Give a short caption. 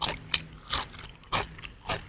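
A person chewing close to the microphone.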